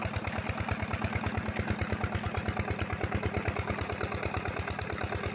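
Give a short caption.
Petter 12 hp diesel engine running steadily with a rapid, even beat, driving a tube-well water pump by a flat belt.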